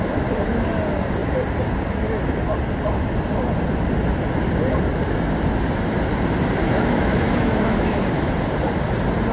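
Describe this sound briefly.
Surf on a sandy beach.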